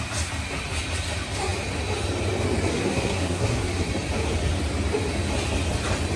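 A train passing on the tracks: steel wheels rolling on the rails with a steady low rumble and occasional sharp clicks.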